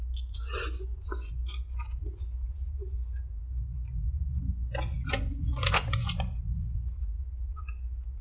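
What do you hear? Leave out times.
A person biting into and chewing a soft chicken sandwich close to the microphone: scattered wet mouth clicks and crackles.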